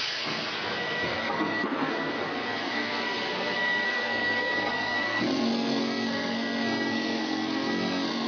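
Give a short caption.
Grinding-ball production line machinery running: a loud, steady mechanical din with a constant high whine, broken by intermittent rushes of noise and a few sharp knocks.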